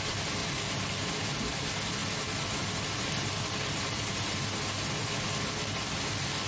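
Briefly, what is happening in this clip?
Steady, loud rushing hiss at the stove: red peppers frying in a pan under a running kitchen extractor hood, with a low steady hum beneath.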